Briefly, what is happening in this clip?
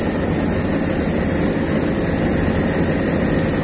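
Combine harvester running steadily at close range while its unloading auger pours wheat grain into a trolley: a constant loud machine drone with a hiss over it, unchanging throughout.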